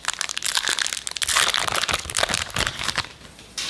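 Pokémon trading cards being slid and flicked through the hands, a dense run of rustling and light clicks that is thickest in the middle and dies down, with one more short rustle near the end.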